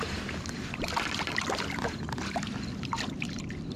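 Water lapping and splashing lightly against an inflatable float tube, over a steady low rumble, with a quick run of small splashes about a second in.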